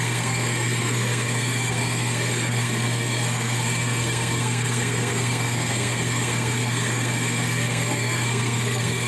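Steady low hum with hiss and a faint thin high tone, unchanging throughout, like a small fan or electrical hum; no separate sound from the soldering stands out.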